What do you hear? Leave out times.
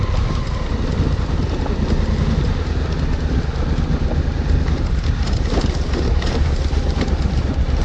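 Honda Africa Twin motorcycle running steadily under way, its engine rumble mixed with wind and road noise.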